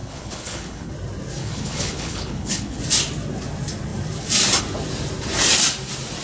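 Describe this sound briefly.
Hand work with hard, metal-sounding parts.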